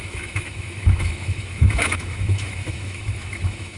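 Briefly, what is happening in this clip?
Twin outboard motors running steadily as the boat trolls, a low rumble with water rushing past the hull.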